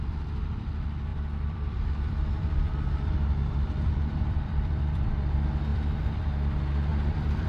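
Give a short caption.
Fendt 820 Vario tractor's diesel engine running steadily as it pulls a two-row Ropa Keiler II L potato harvester, the sound slowly growing louder.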